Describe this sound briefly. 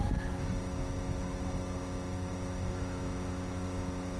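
FPV quadcopter's motors whining.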